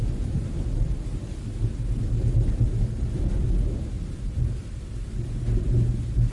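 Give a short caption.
Wind buffeting the microphone.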